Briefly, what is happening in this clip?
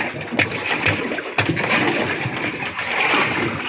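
A knife cutting into a whole tuna on a wooden deck, with several sharp knocks.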